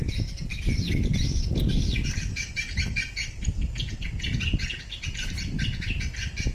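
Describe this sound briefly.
Edible-nest swiftlets calling.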